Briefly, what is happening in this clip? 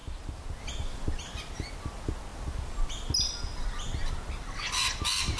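Birds chirping in short repeated calls.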